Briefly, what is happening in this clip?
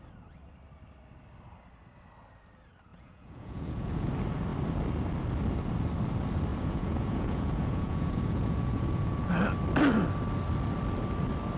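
Triumph Tiger motorcycle heard from the rider's helmet camera.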